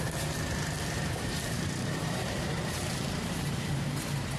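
Steady low rumble, with a faint thin steady tone above it.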